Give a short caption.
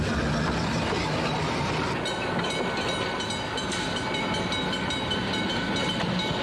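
Vintage Sydney electric trams running on the track, their wheels rolling over the rails.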